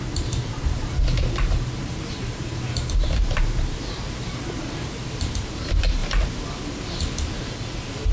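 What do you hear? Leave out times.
Computer mouse and keyboard clicks, a dozen or so short sharp clicks at irregular intervals, some in quick pairs, over a faint steady low hum.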